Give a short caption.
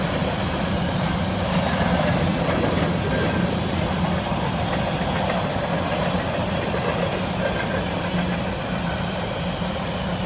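Freight train's covered hopper cars rolling past: a steady rumble of steel wheels on rail.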